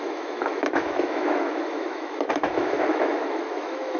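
Aerial firework shells bursting: one sharp bang about a second in and a quick double bang about two and a half seconds in, over steady background noise.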